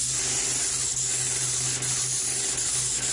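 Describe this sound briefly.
Paint spray gun on an airless sprayer hissing as it sprays onto plywood, in long passes that break off briefly several times when the spray stops. A steady low hum runs underneath.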